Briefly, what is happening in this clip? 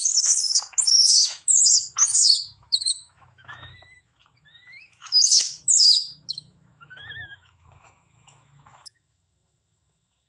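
Infant macaque screaming in repeated high-pitched shrieks that come in bursts with short pauses, typical distress calls.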